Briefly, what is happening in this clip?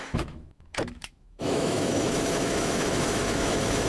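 Dyson cordless stick vacuum running with a steady high whine. It is heard in a string of short clips that cut off abruptly, with brief silences between them.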